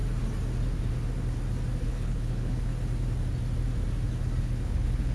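A steady low rumble with a constant hum running through it.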